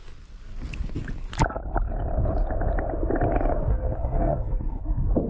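Boat motor running with the boat under way, with wind and water rush. A single sharp knock comes just before one and a half seconds in, after which the motor noise is louder and steadier.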